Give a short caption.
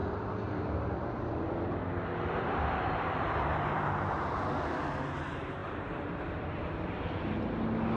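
Road cars being driven hard through a race-track corner: engines and tyres rushing past.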